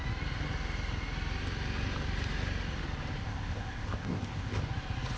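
Honda CRF250L Rally's single-cylinder engine running steadily, with a brief sharp click near the end.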